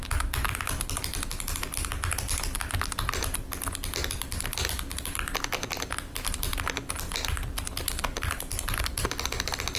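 Typing on mechanical key switches pressed into a waffle, most of them bare without keycaps: a fast, continuous run of keystroke clicks. The soft waffle stands in for a keyboard case and plate, with no circuit board under the switches.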